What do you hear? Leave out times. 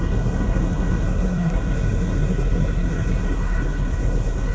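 Helicopter in flight heard from inside the cabin: steady rotor and engine noise, with a few thin steady whining tones above it.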